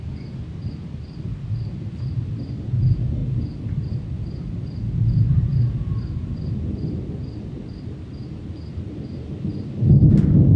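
Distant thunder rumbling low and continuous, swelling a few times, then a louder, sharper peal of thunder about nine and a half seconds in. Crickets chirp steadily behind it, about three chirps a second.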